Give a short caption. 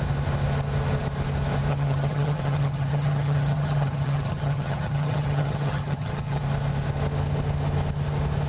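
Rider MD-3 microlight's piston engine and propeller running steadily in flight, heard from inside the cockpit as a loud, constant low hum over a noisy rush.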